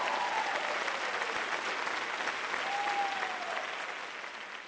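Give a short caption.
Theatre audience applauding, a dense mass of clapping.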